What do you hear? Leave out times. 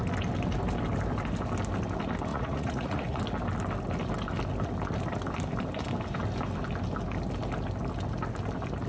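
Mackerel stew bubbling at a boil in a wide pot on medium heat, a steady crackle of small bubbles popping that slowly grows quieter.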